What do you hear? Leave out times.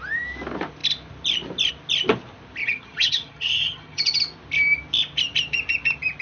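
Small birds chirping and calling, many short chirps and rising whistled notes.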